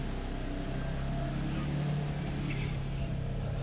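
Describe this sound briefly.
Polaris Ranger 1000 side-by-side's twin-cylinder engine running under way, steady and loud.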